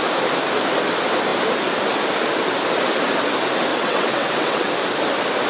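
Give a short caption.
Whitewater rapids of a slalom course rushing loud and steady.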